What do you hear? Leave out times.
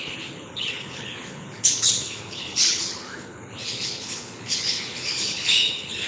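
Young budgerigars chattering: a continuous stream of short chirps and squawks.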